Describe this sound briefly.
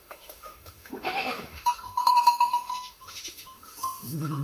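Sheep and goats bleating.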